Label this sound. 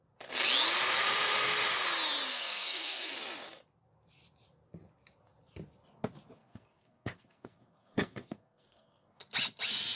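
rotary hammer drill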